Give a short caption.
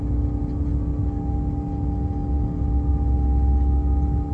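Airbus A350-900's Rolls-Royce Trent XWB engines at takeoff thrust, heard from inside the cabin on the takeoff roll down a wet runway: a steady engine whine over a dense low rumble.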